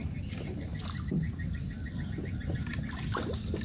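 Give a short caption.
Four sharp impacts over a steady low rumble.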